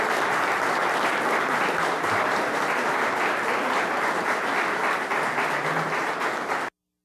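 Audience and head-table panel applauding, a steady dense patter of many hands clapping that cuts off abruptly about six and a half seconds in.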